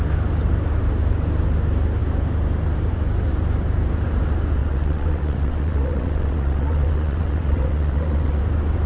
BsM Port seals seagulls - Boulogne-sur-Mer Port seals seagulls
Boulogne sur Mer, port, quiet evening scene with seals barking at the Nausicaa sealife centre across the basin, a few diesel generators running on the fishing boats and the usual noise of the seagulls. Zoom H2.